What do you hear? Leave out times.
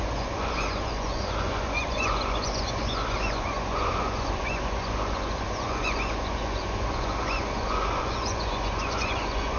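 A family of geese calling on the water: many short, high peeps, typical of goslings, scattered throughout, over a steady low rumble.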